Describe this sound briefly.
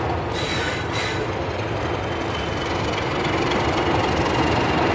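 Class 31 diesel locomotive, with an English Electric V12 engine, approaching and running past with its coaches, growing steadily louder as it nears.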